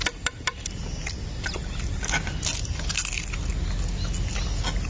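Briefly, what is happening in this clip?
Eating sounds: metal tongs clicking and scraping on a clay plate, mixed with the crunch of crispy fried martabak being chewed, as scattered short clicks and crackles.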